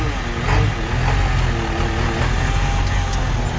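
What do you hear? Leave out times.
Ford 7.3 L Power Stroke turbodiesel V8 pickup running steadily at low speed, a constant low rumble with road noise.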